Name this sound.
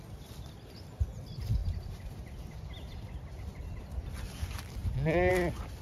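sheep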